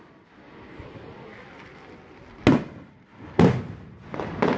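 Aerial firework shells bursting: four sharp booms in the second half, the last two close together, each trailing off quickly.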